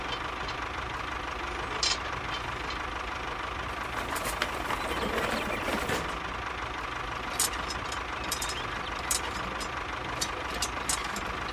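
Engine idling steadily, with a few light clicks as small toy parts are handled during the hitching of a planter to a toy tractor.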